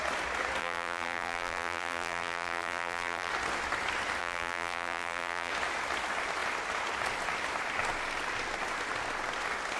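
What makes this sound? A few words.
applause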